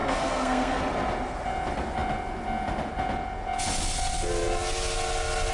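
Japanese level-crossing warning bell ringing in a steady repeated kan-kan while a train rattles through the crossing. The train's rushing noise grows louder about three and a half seconds in, and its horn sounds as a held chord from about four seconds in.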